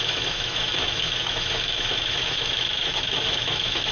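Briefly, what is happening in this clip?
Silicone spatula stirring thick barbecue sauce in a glass bowl, with small irregular clicks and scrapes against the glass, over a steady background hum and hiss.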